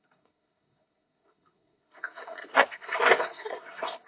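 Paper fast-food bag crinkling and rustling as hands rummage inside it, starting about halfway through after near quiet and growing loudest near the end.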